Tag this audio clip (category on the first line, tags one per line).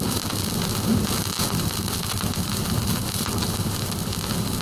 Sound effects > Objects / House appliances
noise
groove
Blue-brand
loop
Blue-Snowball
record